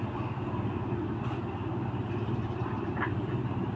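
Easyride 150N motorcycle engine idling steadily, with an even, rapid low pulse.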